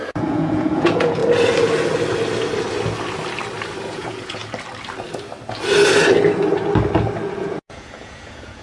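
Hot water poured from a glass kettle into a stainless steel pot of sliced potatoes: a steady splashing pour as the pot fills, louder for a moment about six seconds in, then cutting off abruptly near the end.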